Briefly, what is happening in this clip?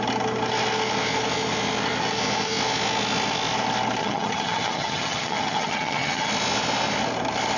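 Benchtop drill press motor running steadily, spinning a buffing wheel that a briar pipe is being held against for polishing.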